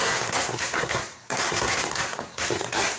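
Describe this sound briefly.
A string of firecrackers going off on the ground.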